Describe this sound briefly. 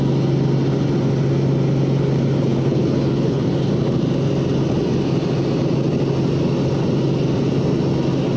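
Helicopter in steady cruise heard from inside the cabin: a loud, constant drone of rotor and engine with a strong, steady low hum.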